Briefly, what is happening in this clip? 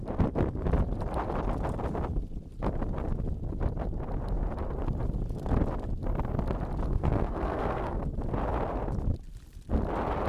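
A mountain bike descending a rough grassy dirt trail: the frame and camera mount rattle and knock irregularly over bumps, with the tyres rumbling on the ground.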